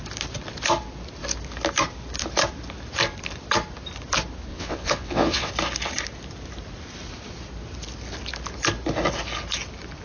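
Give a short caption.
Clear slime packed with small green seed and bugle beads being pressed, stretched and folded by hand, giving irregular sharp crackles and sticky pops.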